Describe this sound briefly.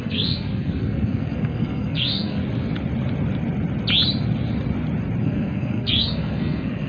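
A bird calling in the dark.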